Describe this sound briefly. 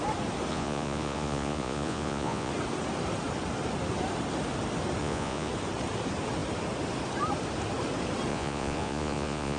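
Elbow River rapids rushing over rocks: a loud, steady rush of churning white water.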